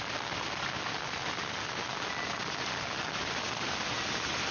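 Hard rain falling steadily, an even hiss with scattered close drops ticking, as on an umbrella overhead.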